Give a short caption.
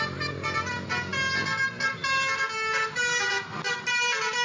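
Bus 'telolet' horns, the multi-trumpet electric horns of Indonesian intercity buses, playing rapid runs of short changing notes over the rumble of a passing bus engine.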